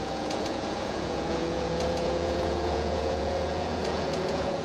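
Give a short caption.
Inside a Wright Eclipse single-deck bus on the move: the drivetrain's whine gliding up and down with road speed over a low engine rumble, with the body and fittings rattling.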